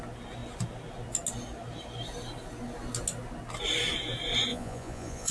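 Computer mouse clicking: a few faint, sharp clicks spread out, the loudest about five and a half seconds in, with a short soft rustle around four seconds in.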